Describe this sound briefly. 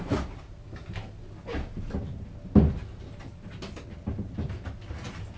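Scattered soft knocks and thumps of someone moving about inside a small sailboat cabin.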